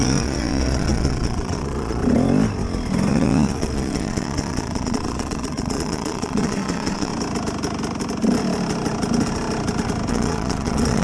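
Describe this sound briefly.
Enduro dirt bike engine running under the rider, its revs repeatedly rising and falling as the bike rides over forest ground.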